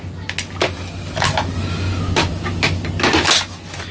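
Irregular clicks, knocks and rustles of the Milwaukee M18 vacuum's plastic housing and a thin cloth sleeve being handled and fitted; the vacuum motor is not running.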